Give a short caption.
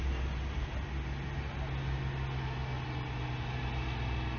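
Diesel engines of semi tractor-trailer race-team haulers running at low speed as the trucks roll past one after another, a steady low engine drone.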